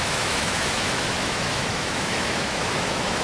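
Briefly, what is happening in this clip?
Pacific Ocean surf breaking offshore and washing up a flat sandy beach: a steady rushing wash that eases slightly a few times and builds again.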